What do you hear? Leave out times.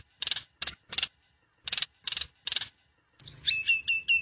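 Jalak nias myna singing: short bursts of sharp whistled notes and rapid chattering trills, repeated phrase after phrase with brief pauses.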